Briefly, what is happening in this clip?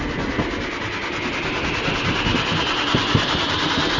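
A machine running with a steady noisy rumble and scattered short rattling knocks, over a high whine that rises slowly in pitch.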